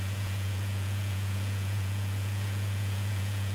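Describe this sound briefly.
Piper Cherokee 235's six-cylinder Lycoming engine and propeller running as a steady, unchanging drone in the cockpit, on short final approach.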